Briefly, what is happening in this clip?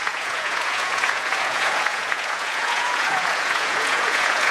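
Concert audience applauding steadily and at length, with a few voices calling out from the crowd.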